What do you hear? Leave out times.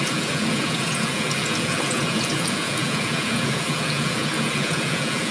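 Egg-coated potato fritters (perkedel) sizzling steadily in hot oil in a frying pan, with a few light clicks of a wooden spatula turning them, over a steady low hum.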